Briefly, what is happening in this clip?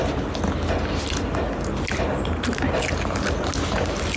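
A Maltese dog crunching and chewing a small dried fish treat: a long run of irregular crisp crunches and clicks.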